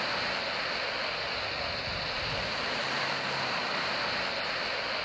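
Steady, distant rushing of an Airbus A380's four jet engines as the airliner rolls away down the runway.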